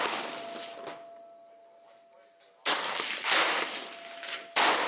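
Four suppressed .308 (7.62x51) rifle shots from an LMT .308 fitted with a Surefire FA762K suppressor. Each is a sharp report trailing off in a long echo off concrete and an overhang. The first comes alone, then three follow about two and a half seconds in, the middle two under a second apart.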